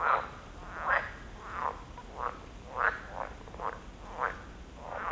Königsheide, Berlin - frogs, wind, night ambience
late night visit at the frog pond, fresh wind in the trees
(SD702, Audio Technica BP4025)